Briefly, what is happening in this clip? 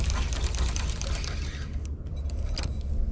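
Spinning reel being cranked and the fishing rod handled: light clicks and rattles, with a few sharp knocks.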